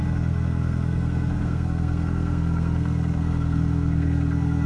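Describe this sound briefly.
The 2014 Ford Fusion's 2.5-litre four-cylinder engine idling steadily just after a cold start, through a muffler-deleted exhaust.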